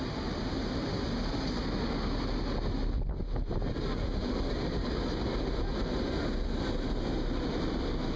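Rome Metro train entering the station and running past along the platform: a loud, steady rumble of wheels on rails that swells about two and a half seconds in as the cars come alongside.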